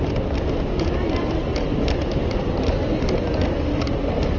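Ride-on scale model train rolling along the track beside the microphone: a steady rumble with irregular light clicks of wheels on rail, over a murmur of voices.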